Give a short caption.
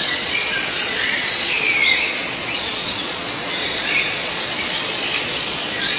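A chorus of many birds calling over a faint steady hiss of background ambience: short whistled notes that slide up or down in pitch, overlapping one another.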